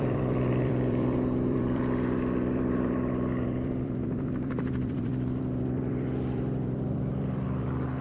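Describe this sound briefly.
An engine running steadily with a low drone.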